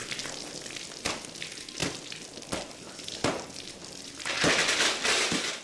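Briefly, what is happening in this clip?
Stage-blood rig spraying a pumped jet of fake blood from a practical creature's blowhole.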